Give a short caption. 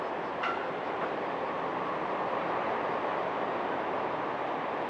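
Steady, loud mechanical rumble that runs on unbroken.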